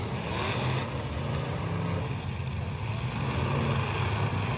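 Several demolition derby cars' engines running together, a steady low engine noise with some revving rising and falling over it.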